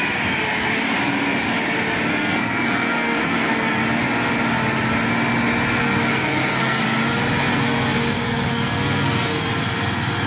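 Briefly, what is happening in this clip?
Hino 500 FM 280 JD dump truck's six-cylinder diesel engine running steadily under load as the truck climbs a hill with about 35 tons of coal aboard, its pitch wavering slightly up and down.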